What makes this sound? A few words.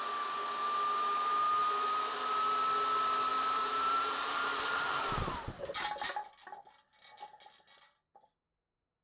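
electric motor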